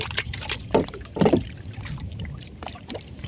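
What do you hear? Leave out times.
Water sloshing against the side of a small fishing boat, with scattered knocks and clicks as a longline is hauled in by hand and a hooked fish is brought over the gunwale. A low steady rumble runs underneath.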